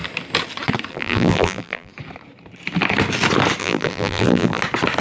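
Crinkly plastic packaging being handled and pulled about in the hands, in two spells of rustling and crackling with sharp clicks and a short lull between.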